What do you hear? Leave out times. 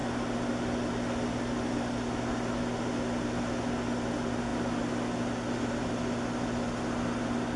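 Steady low hum with an even hiss over it, like a running fan or appliance, unchanging throughout.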